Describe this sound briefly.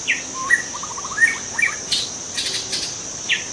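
White-rumped shama (Murai Batu Medan) singing.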